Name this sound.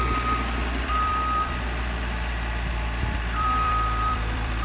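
skid steer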